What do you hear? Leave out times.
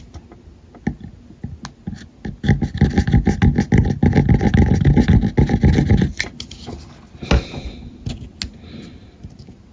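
A fingertip rubbing a small plate down onto a die-cast toy car body.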